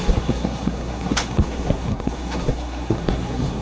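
Wind rumbling on the microphone, with irregular small knocks and taps and one sharper knock about one and a half seconds in.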